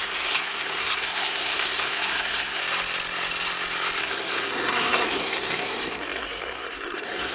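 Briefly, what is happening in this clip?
Two-stroke chainsaw engine mounted on a bicycle, running at high revs and driving the rear wheel through a chain.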